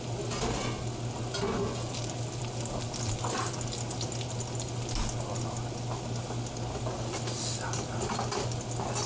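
Breaded tilapia fillets pan-frying in hot fat, a steady sizzle and crackle with several sharper pops scattered through it.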